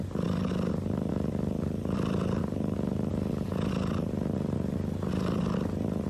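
Sleeping long-haired cat making a loud, rough, rumbling breath noise that runs on without a break, with a brighter rasp about every second and a half as it breathes.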